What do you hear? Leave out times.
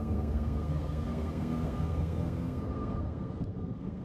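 Electric tram running on its rails.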